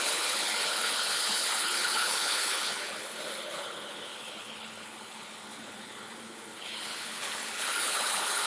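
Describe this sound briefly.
Welding arc hissing steadily while the cap pass is laid on a pipe butt joint.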